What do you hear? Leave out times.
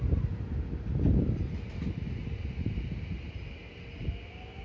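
Electric train (JR West 223 series) running at low speed: a low rumble of wheels on rail with irregular clanks, fading over the stretch.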